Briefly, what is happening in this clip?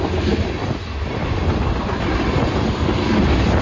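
Union Pacific freight train's cars (tank cars, boxcars and covered hoppers) rolling past close by: a loud, continuous rumble with wheels clacking over rail joints, swelling and dipping as the cars go by.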